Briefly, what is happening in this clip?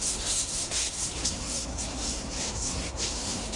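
Long carbon fishing pole being shipped back hand over hand after a roach is hooked.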